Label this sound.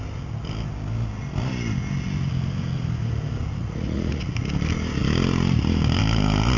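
motorcycle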